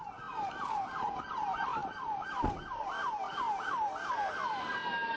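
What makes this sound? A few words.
siren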